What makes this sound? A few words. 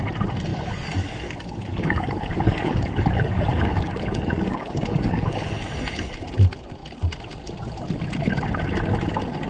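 water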